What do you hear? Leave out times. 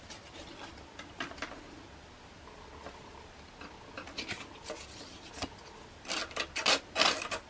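Coarse P100 sandpaper rubbed against the cut end of a fishing rod blank to smooth it.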